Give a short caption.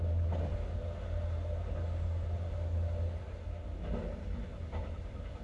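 Alex regional passenger train running along the line: a steady low rumble of the train and its wheels on the rails, with a few faint knocks.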